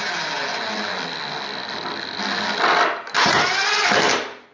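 Cordless DeWalt impact driver driving a screw through a wood hold-down block into a work table. The motor runs steadily for about two and a half seconds, then comes in three or four short, louder bursts as the screw is driven home.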